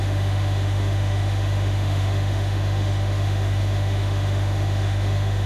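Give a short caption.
Mini skid steer's engine running steadily, powering a hydraulic auger drilling into soil.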